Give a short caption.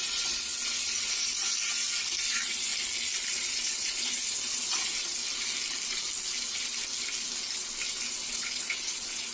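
Marinated chicken leg pieces sizzling in oil on a hot tawa griddle.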